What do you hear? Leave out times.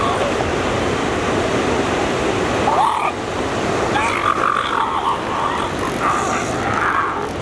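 Steady rushing of surf on the beach.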